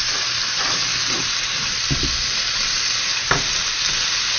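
Food frying in hot oil in a pot: a steady sizzling hiss, with a single sharp click about three and a half seconds in.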